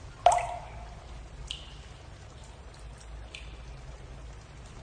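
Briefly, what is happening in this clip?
Water dripping into water, three separate drops.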